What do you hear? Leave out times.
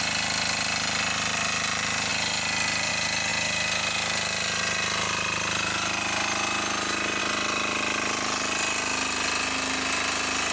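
Lutian LT5900E portable generator's 7 HP single-cylinder air-cooled diesel engine running steadily.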